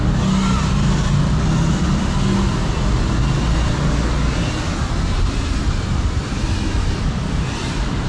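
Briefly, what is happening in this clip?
Small FPV racing drone's motors whining as it flies around, rising and falling in pitch several times as the throttle changes, over a steady low rumble.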